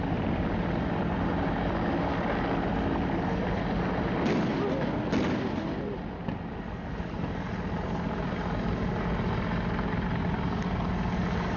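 Steady rumble of boat engines and wind over open water, with a low steady hum, broken by two sharp bangs about four and five seconds in: warning shots fired at the fleeing suspect boat.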